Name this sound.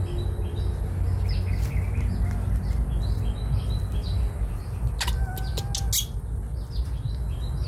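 animal cry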